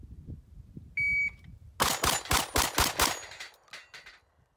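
A shot timer's start beep, then a Dissident Arms shotgun fired six times in quick succession, about 1.25 seconds from first shot to last, at a steel plate rack, with a few fainter knocks after the last shot.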